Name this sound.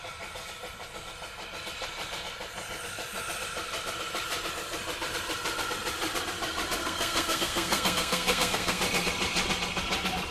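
steam train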